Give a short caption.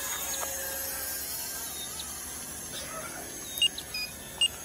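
Radio-control transmitter trim beeps: short high-pitched beeps, one for each press of a trim button.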